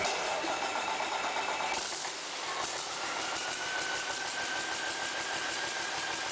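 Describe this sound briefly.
Cummins ISX Gen 2 inline-six diesel engine running bare on a floor stand.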